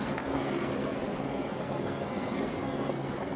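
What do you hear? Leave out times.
A steady engine hum that holds one pitch.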